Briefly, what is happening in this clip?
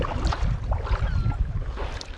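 Water splashing and lapping against a sea kayak's hull as it is paddled across calm sea, with wind buffeting the microphone in a low rumble.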